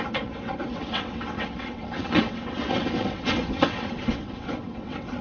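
Light handling noises from model airplane parts being moved about: soft rubbing and a handful of short knocks and clicks, scattered about a second apart.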